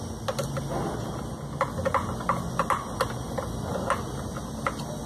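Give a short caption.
Screwdriver driving screws inside a vacuum cleaner's motor housing.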